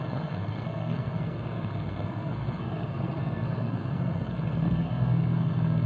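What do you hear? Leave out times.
Gas brazing torch burning steadily with a hiss and low rumble as its flame heats a copper refrigerant-pipe joint on a refrigerator condenser for brazing.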